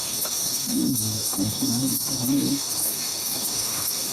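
Night insect chorus of crickets: a steady high shrill with rapid fine clicking above it. About half a second in, a low, wavering man's voice sounds for nearly two seconds without clear words.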